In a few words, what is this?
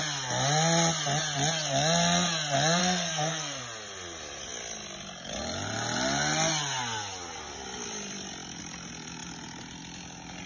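chainsaw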